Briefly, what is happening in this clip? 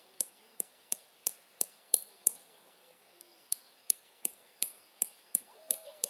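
A metal hammer driving tent pegs.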